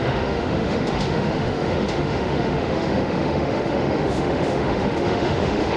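R62A subway car heard from inside, running at speed: a steady rumble of wheels on the rails, with a sharp click near the end.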